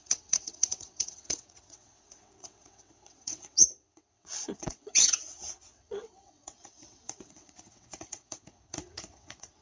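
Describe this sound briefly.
A rosy-faced lovebird's beak snipping and biting paper: rapid, irregular crisp clicks as he cuts strips from a sheet, with a few louder rustles and tearing noises. This is papercutting, the strip-shredding lovebirds do for nest material.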